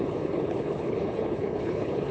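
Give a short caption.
Propane burner of a small melting furnace running with a steady rushing noise while it heats a crucible of aluminum cans.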